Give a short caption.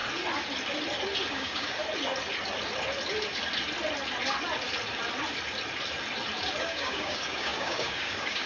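Steady rushing water noise, with faint voices underneath.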